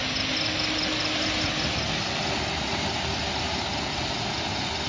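Ground fountain fireworks spraying sparks with a steady, loud hiss that stops shortly before the end.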